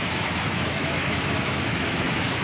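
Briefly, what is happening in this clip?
Steady street noise with a low traffic rumble, without any single sound standing out.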